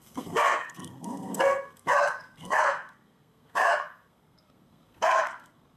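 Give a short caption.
A Cardigan Welsh Corgi barking, about a dozen loud barks.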